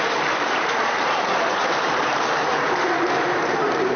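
Audience applauding steadily, with voices mixed in.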